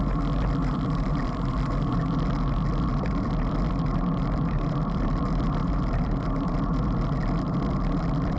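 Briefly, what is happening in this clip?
Steady rush of wind over a bicycle-mounted camera's microphone, with road noise, while riding at about 30 km/h.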